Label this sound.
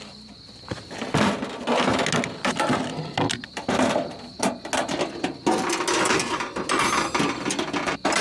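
camp stove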